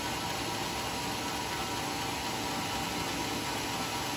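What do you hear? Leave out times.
Band sawmill running steadily between cuts, a constant machine noise with a fixed whine. The teak log on its carriage stays still rather than being fed through the blade.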